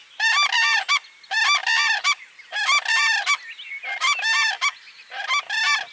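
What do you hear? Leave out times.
Common cranes calling.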